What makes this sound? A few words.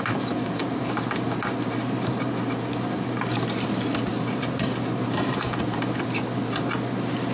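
hand tools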